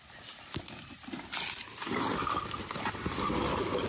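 A couple of sharp clicks, then from about halfway a rustling and knocking as a backpack is rummaged through and a bag is pulled out.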